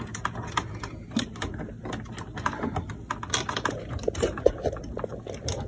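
Irregular small plastic clicks and rattles, several a second, from hands handling an old smoke alarm's opened housing and battery compartment.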